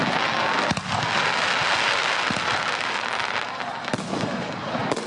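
Aerial firework shells bursting: about five sharp bangs at irregular intervals over a continuous background of crowd voices.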